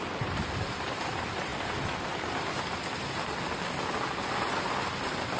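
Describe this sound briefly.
Steady rain falling on surfaces, an even hiss throughout.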